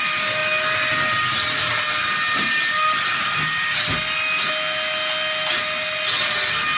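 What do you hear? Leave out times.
Suction fan of a wall-climbing remote-control toy car running steadily with a high whine and hiss, holding the car against the wall as it drives.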